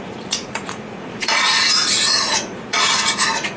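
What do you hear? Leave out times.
Metal spoon scraping and clinking against a two-handled metal pot, in irregular strokes with short pauses, as the last of the ramen broth and noodles is scooped up.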